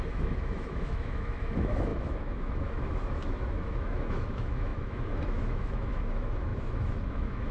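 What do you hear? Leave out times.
Street traffic and riding noise from a bicycle moving through city streets: a steady low rumble.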